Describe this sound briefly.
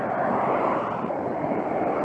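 Wind rushing over an action camera's microphone, with tyre noise from a road bike rolling on asphalt.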